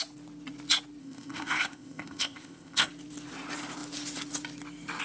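Close-miked mouth sounds of eating a Bungeo Ssamanco fish-shaped wafer ice cream sandwich: about six short, sharp lip smacks and bites, spaced roughly half a second to a second apart, with soft chewing noise in the second half.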